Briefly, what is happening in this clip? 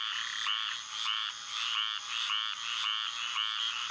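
A large chorus of squirrel treefrogs (Hyla squirella), many males calling at once in dense, overlapping, rapidly repeated calls, stirred into calling by summer thunderstorms.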